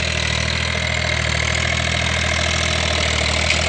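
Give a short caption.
John Deere compact tractor's diesel engine running steadily as it pulls a nine-tine cultivator through tilled soil.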